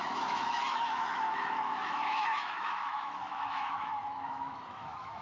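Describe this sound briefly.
Car tyres squealing in long, wavering drifts, with engines revving underneath.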